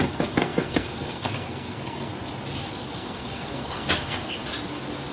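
A quick run of light knocks as minced meat is tapped and scraped out of a foam tray into a glass bowl, over a steady rushing kitchen noise, with one more sharp clink a few seconds later.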